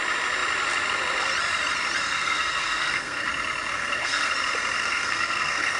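1/14-scale RC construction machines and trucks running: a steady, high-pitched mechanical whine with short rising-and-falling glides in pitch, dipping briefly near the end.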